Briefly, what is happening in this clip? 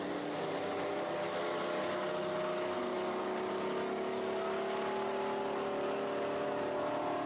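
Two drag-racing pickup trucks launching at full throttle.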